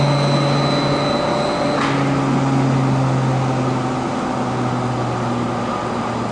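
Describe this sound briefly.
Electric double-deck CityShuttle train standing at the platform, its electrical equipment giving a steady low hum with a thin high whine.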